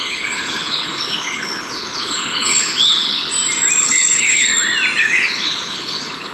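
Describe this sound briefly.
Many small birds chirping and twittering together, with repeated quick runs of rapid notes, over a steady hiss.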